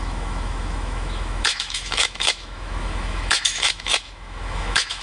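M47B spring-powered airsoft shotgun being fired and pumped. It gives four quick groups of sharp clacks about one and a half seconds apart, starting about one and a half seconds in. Each group is a loud snap of the shot followed by a few smaller clicks as the pump is racked to cock the spring for the next shot.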